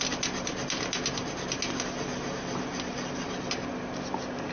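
A 10% warm grey colored pencil scratching over a colored patch on paper in quick short strokes, blending the layer beneath: a rapid run of small scratchy clicks that thins out after about two seconds, with a single click near the end.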